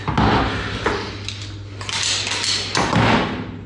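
Several knocks and scuffs as a raw pork shoulder is turned and set on a cutting board and a knife is handled.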